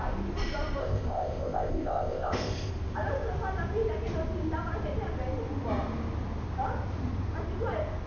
There's nothing more full of energy and passion than an Italian couple arguing. You can even hear and feel the dynamic on the street.